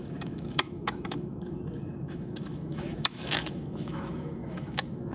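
Staple puller prying staples out of a furniture dust cover and upholstery fabric: a series of sharp clicks and snaps spread through, with a brief scrape a little past the middle.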